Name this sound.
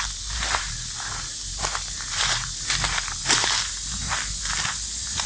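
footsteps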